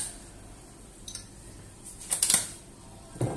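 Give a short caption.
Kitchen utensils and dishes clinking and knocking.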